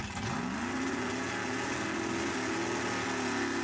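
A drag-race car doing a burnout: its engine revs up sharply about half a second in and holds at high revs while the rear tyres spin.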